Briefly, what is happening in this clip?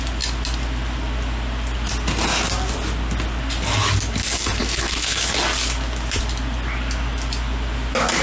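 Clear plastic shrink-wrap being cut and pulled off a small cardboard box.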